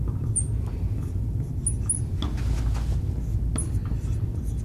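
Marker writing on a lightboard's glass: faint scratchy strokes and a few short, high squeaks of the tip on the glass.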